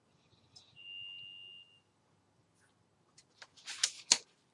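A sharp click, then one steady high-pitched beep lasting just under a second, then a few sharp clicks near the end, the last two the loudest.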